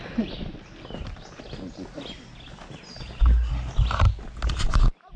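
Footsteps crunching on a dirt trail, with low rumbling gusts of wind on the microphone about three and a half seconds in and faint voices. The sound cuts off abruptly near the end.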